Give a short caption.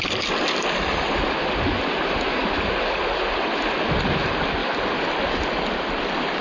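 River water rushing steadily.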